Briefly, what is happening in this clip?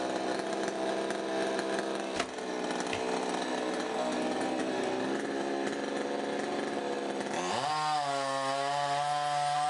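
Chainsaw cutting into a coconut palm trunk at full revs, its pitch wavering as the chain bites.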